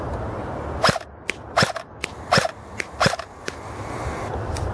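Airsoft M8 Oberland rifle firing single shots: four sharp cracks about three-quarters of a second apart, each followed by a fainter click.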